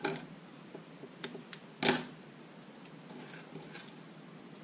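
Clicks and knocks of small hand tools being handled and set down on a cutting mat: a roll of electrical tape and a pair of scissors. The loudest knock comes about two seconds in, followed by softer rustling of the taped wire.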